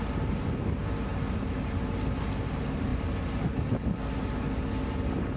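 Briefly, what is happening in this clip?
Wind buffeting the microphone on the deck of a moving passenger ferry, in uneven gusts, with the ship's engine running steadily as a low hum underneath.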